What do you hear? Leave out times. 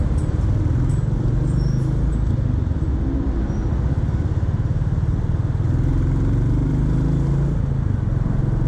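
Royal Enfield Classic 350's single-cylinder engine running under way in city traffic, with wind and road noise.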